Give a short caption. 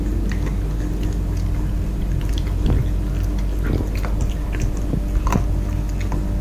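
Labrador puppy chewing a dental chew stick: irregular crunches and clicks of its teeth gnawing on the stick.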